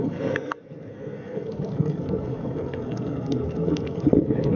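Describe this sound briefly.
Underwater ambience.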